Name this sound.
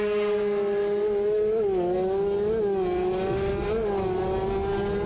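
motorcycle engine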